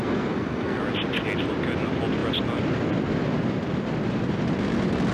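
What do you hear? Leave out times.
A Delta IV Heavy rocket's three RS-68A first-stage engines during ascent.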